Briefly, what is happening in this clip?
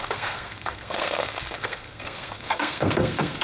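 Haul-Master truck bed cargo unloader being fitted and cranked.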